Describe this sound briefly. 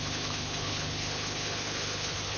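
Steady hiss and electrical hum with no other sound: the blank soundtrack of a silent home-movie transfer.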